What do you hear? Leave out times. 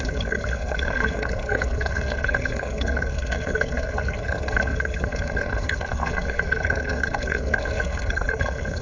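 Steady trickle of water running into a small garden pond, with small drips and light splashes from a small bird bathing in the shallows.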